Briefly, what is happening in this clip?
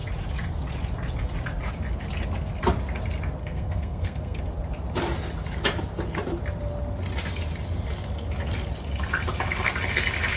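A small plastic ball knocked about by a cat on wet concrete and a metal drain grate.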